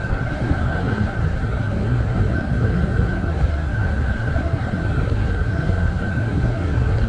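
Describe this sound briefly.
Motorcycle cruising at a steady speed, heard from the bike itself: a constant low rumble of engine and wind with a thin steady whine running over it.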